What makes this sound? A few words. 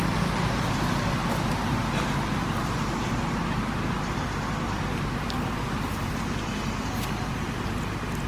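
vehicle engine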